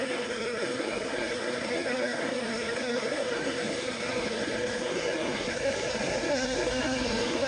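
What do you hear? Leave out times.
Drill press motor running with a steady hum as the bit bores through a thick steel plate.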